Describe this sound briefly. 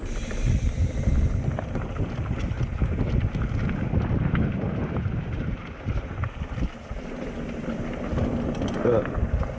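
Wind buffeting the microphone of a bike-mounted or rider-worn action camera as a hardtail mountain bike descends a dirt trail at speed. It comes with a steady low rumble of tyres and bike rattling over the ground.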